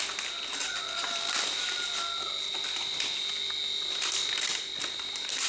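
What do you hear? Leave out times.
Brown kraft-paper parcel wrapping being torn and crumpled by hand: irregular rips and crinkling rustles. A steady high tone runs faintly underneath.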